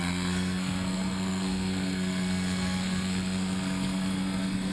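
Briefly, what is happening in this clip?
Model airplane's motor and propeller running at a steady speed, a constant hum over a rush of wind, heard from a camera riding on the aircraft.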